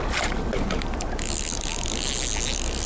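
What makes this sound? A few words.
fishing reel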